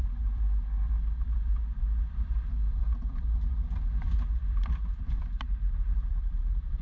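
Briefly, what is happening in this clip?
Off-road vehicle driving along a rough dirt track: a steady low engine and drivetrain rumble, with frequent short knocks and rattles as it goes over bumps.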